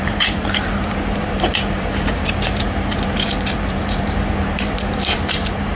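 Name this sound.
sandpaper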